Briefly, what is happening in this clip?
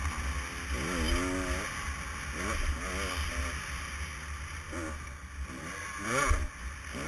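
Motocross dirt bike engine revving up and down over and over as the rider opens and closes the throttle around the track.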